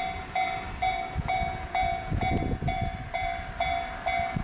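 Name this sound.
level crossing bell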